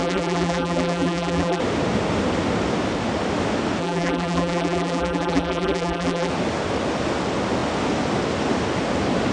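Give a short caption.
Steady rushing noise of a river in flood, even and unbroken throughout.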